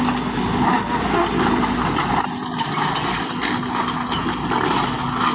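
Crawler excavator's diesel engine running steadily with a low hum. About two seconds in, the sound changes abruptly and the deep rumble thins out.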